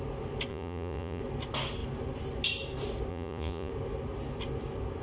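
A metal spoon scraping and tapping against a clay pot, a few light clicks with one louder scrape about two seconds in, over a steady low hum.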